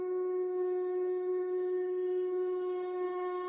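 A conch shell (shankha) blown in one long, loud, steady note.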